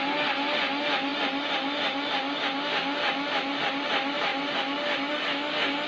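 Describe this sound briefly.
Preethi Chefpro mixer grinder's motor running steadily as it grinds grated coconut in a small jar to extract coconut milk, its pitch wavering slightly.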